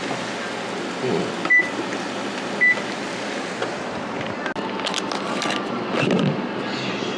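Whirlpool range's oven control panel beeping twice, about a second apart, as its buttons are pressed to set the oven. A few seconds later comes a quick run of sharp clicks and a thump.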